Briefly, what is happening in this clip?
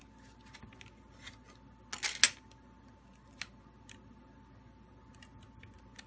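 Handheld hot air gun blowing onto a phone's back glass to soften its adhesive.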